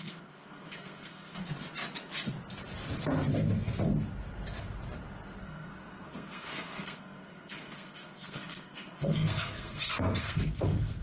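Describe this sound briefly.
Foam flotation blocks and a birch plywood piece being shifted and pushed into place inside a wooden rowboat's hull: scraping, rubbing and knocks against the wood.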